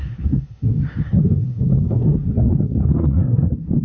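Wind buffeting the camera microphone outdoors: a loud, uneven low rumble that swells and dips.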